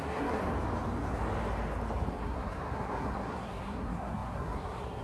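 Outdoor traffic noise: a steady low rumble with a rushing swell of passing vehicles that builds about half a second in and slowly fades.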